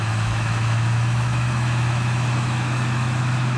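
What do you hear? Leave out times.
Heavy diesel engine of construction machinery running loudly and continuously. Its pitch sags and picks back up several times as the load changes.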